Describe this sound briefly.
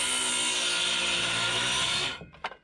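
DeWalt cordless circular saw cutting a two-by board to length.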